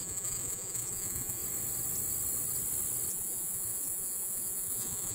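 Insect chorus of crickets: a steady, high-pitched shrill with no breaks.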